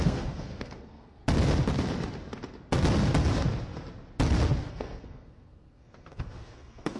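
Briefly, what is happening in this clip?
Aerial fireworks shells bursting, each a loud boom with a long fading echo.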